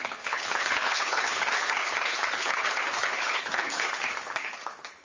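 Audience applauding, starting abruptly and dying away over the last second or so.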